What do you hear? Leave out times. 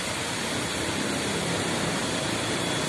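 Steady outdoor ambience: an even, wide rushing noise with no distinct events in it.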